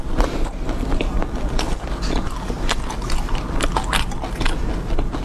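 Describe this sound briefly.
Close-miked biting and chewing of a frozen chocolate-coated ice pop: repeated crisp, crunchy bites through the hard frozen shell, with chewing between them.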